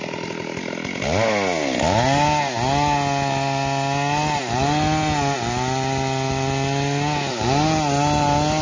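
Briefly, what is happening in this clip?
Stihl MS 382 two-stroke chainsaw running at full throttle as its chain cuts into a sengon tree trunk, the engine pitch repeatedly dipping under load and recovering.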